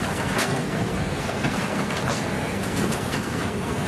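Freight train cars rolling past: a steady rumble of steel wheels on rail, broken by several sharp, irregular clicks.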